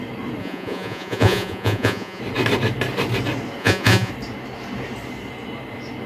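A few sharp knocks and clicks of handling on a workbench, the loudest a close pair about three and a half seconds in, over a faint steady hum.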